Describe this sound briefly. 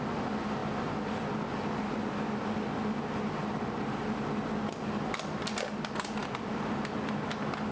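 Steady whirring hum.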